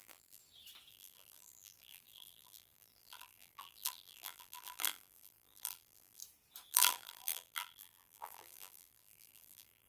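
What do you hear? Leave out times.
Irregular plastic clicks, knocks and rattles of injector connector plugs and the wiring harness being unplugged and pulled off a BMW N57/N47 diesel engine.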